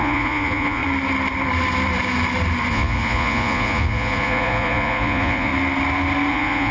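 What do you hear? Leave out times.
Legend car's Yamaha motorcycle engine heard from inside the cockpit at racing speed.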